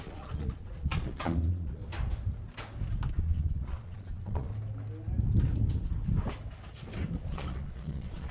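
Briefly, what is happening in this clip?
Scattered metallic clicks and knocks of firearms being handled at a loading table, with voices in the background.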